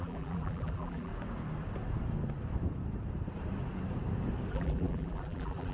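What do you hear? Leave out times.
Steady city street traffic, cars and buses passing, heard from a moving bicycle, with wind noise on the microphone.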